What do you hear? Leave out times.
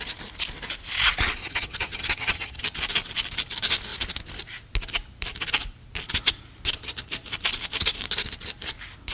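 Pen writing on paper: quick scratching strokes that run on almost continuously, broken by a few short pauses.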